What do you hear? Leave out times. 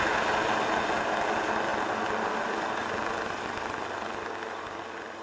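AgustaWestland AW139 helicopter in flight.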